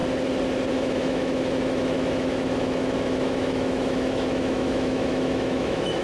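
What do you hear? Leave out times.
Haas EC-400 horizontal machining center's full fourth-axis rotary table turning the pallet.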